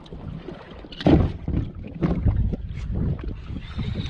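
Water slapping and sloshing against a plastic fishing kayak's hull, with wind on the microphone and irregular knocks of gear being handled on the deck; the loudest knock comes about a second in.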